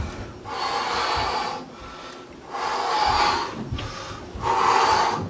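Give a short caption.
A man breathing hard from the strain of tricep dips.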